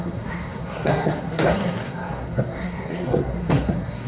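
Metal cooking pots and pans knocking and clattering as someone rummages for a pan, with three sharp clanks spread through the few seconds.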